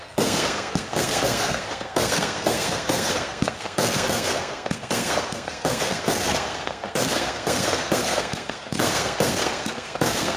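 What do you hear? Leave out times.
A 61-shot fireworks cake firing: a rapid, continuous string of shots launching and bursting overhead.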